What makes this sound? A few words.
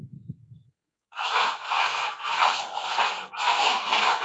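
rasping noise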